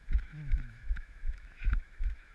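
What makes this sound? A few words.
footsteps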